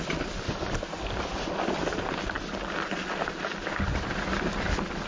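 27.5-plus-tire mountain bike rolling slowly over a trail thick with pine straw: steady tyre noise with many small clicks and knocks from the bike.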